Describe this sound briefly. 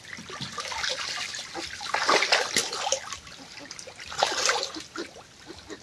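Young black ducks bathing in a small pool.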